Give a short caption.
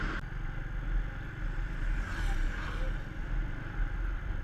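A moving motorbike, heard from its own mounted camera: the engine runs under rushing wind noise on the microphone.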